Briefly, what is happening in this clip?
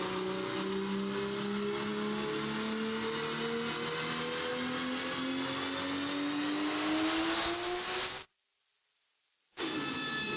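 Turbocharged engine of a heavily tuned VW Golf Mk2 at full throttle on a chassis dyno. Two power runs, each opening with wavering revs before the engine pulls.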